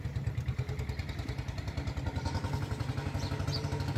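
Wind buffeting the microphone of a camera on a moving bicycle: a steady, fluttering low rumble.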